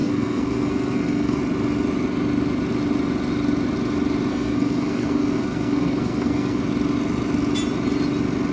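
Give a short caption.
Engine idling steadily with a constant low drone.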